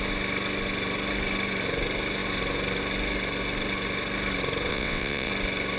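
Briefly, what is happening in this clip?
Walk-behind rotary lawn mower's small single-cylinder engine running steadily while cutting grass, dipping briefly in pitch a few times, with a few short thumps.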